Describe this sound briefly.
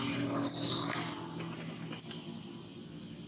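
Three short, high-pitched chirps over a faint outdoor background, with a sharp click just after the first chirp.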